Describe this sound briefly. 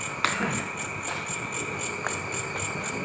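Badminton rackets striking a shuttlecock in a rally.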